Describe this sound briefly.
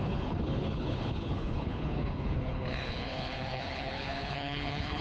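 Racing moped's small engine revving hard at speed, heard from on board. Its pitch climbs through each gear and drops several times at shifts and into corners, with wind rushing over the microphone.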